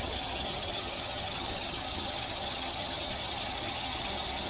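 Steady, even high hiss with no distinct events: background noise.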